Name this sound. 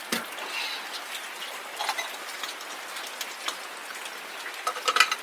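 cooking pot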